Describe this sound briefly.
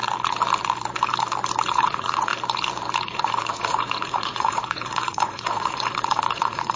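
A thin stream of coffee from a Keurig B140 commercial brewer pouring into a ceramic mug, a steady trickling splash as the cup fills during the brew.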